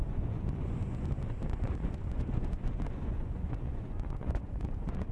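Wind buffeting the microphone, a steady low rumble, with scattered faint clicks from about a second in.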